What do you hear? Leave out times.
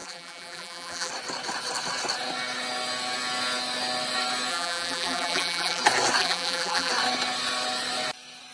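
Benchtop hollow-chisel mortiser running, a steady motor hum as its chisel bores square mortises into a wooden block, with the loudness jumping abruptly several times.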